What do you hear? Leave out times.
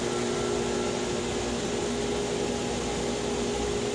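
Swimming-pool circulation pumps running steadily, a loud even hiss of motors and water with a steady multi-tone hum.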